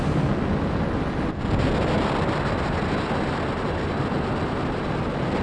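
Jet aircraft engine roar, a loud steady rushing noise with a brief dip about a second in.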